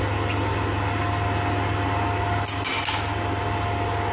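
A metal table knife clinks sharply twice against a ceramic plate, in quick succession about three seconds in, over a steady low hum.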